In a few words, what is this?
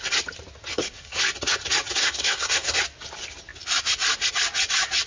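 scraping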